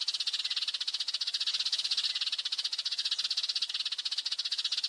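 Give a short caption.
A flock of Eurasian tree sparrows chattering and chirping without pause, a dense flock-call recording used to lure sparrows.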